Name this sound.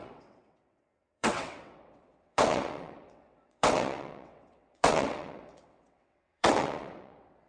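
gunshot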